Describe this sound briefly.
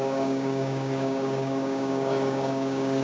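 Cessna 402B's twin piston engines and propellers at takeoff power, heard from inside the cockpit: a steady, even drone through the takeoff roll and liftoff.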